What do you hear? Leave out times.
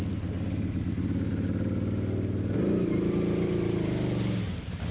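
Can-Am Renegade 800 quad's V-twin engine running under load as it ploughs through a muddy pond, its note rising and falling with the throttle.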